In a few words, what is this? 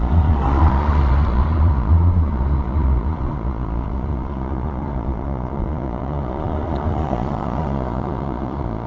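car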